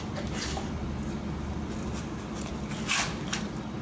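A dog faintly licking and mouthing at a piece of raw turkey heart, with a few small wet clicks. About three seconds in comes one short, sharp puff of breath, the loudest sound.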